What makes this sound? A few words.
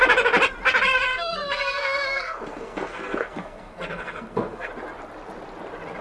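kittiwake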